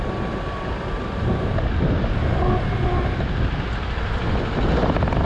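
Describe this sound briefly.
Wind buffeting a handlebar-mounted action camera on a moving bicycle, with the rumble of the tyres on the road and knocks and rattles from bumps shaking the mount.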